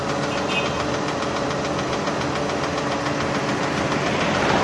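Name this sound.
crane engine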